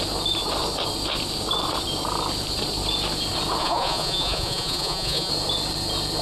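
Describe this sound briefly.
Night-time tropical forest chorus.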